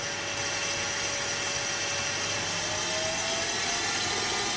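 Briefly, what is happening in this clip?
Electric stand mixer running steadily, its flat beater creaming butter and sugar in a glass bowl.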